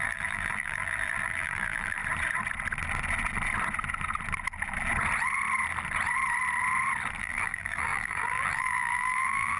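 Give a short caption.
Onboard sound of a 1/10-scale 4WD RC truck running at speed: a high motor and drivetrain whine that rises in pitch as it speeds up, over tyre and chassis rattle with a few knocks from bumps.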